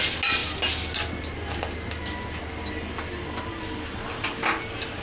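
Fuchka puris deep-frying in hot oil in an iron karahi: irregular pops and crackles, thickest in the first second, then scattered, over a faint hiss.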